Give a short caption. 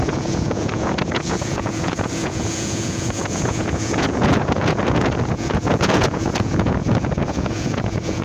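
Open motorboat's engine running steadily at speed, with water rushing against the hull and wind buffeting the microphone.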